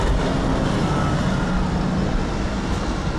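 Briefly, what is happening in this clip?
City street noise: a steady rumble of road traffic, with a low engine hum underneath.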